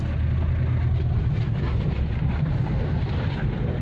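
A 4x4 jeep driving, heard from inside its cabin: a steady low engine rumble under an even rushing road-and-wind noise.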